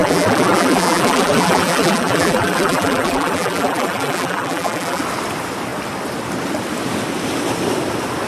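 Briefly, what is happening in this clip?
Ocean surf.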